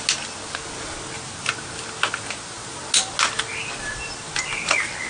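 Small socket ratchet working on the clutch-cover bolts of a motorcycle engine: a handful of light, irregularly spaced clicks as the already-loosened bolts are turned out.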